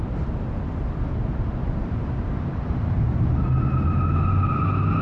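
Low, steady rumble of city traffic. About three and a half seconds in, a louder engine hum builds with a steady high whine over it.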